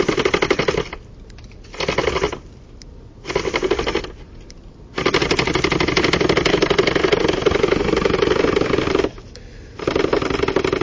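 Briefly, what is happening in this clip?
iRobot Looj 330 gutter-cleaning robot running in a gutter, its motor and spinning auger making a fast mechanical rattle.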